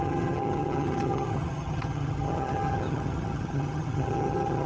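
Air horn of an approaching freight train's lead locomotive, a GE ES40DC, sounding a crossing signal: a long blast, a short one, then another long one, several notes sounding together as a chord, over a low rumble.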